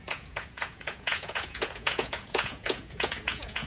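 Rhythmic hand clapping, sharp claps at about four a second, fairly even in tempo.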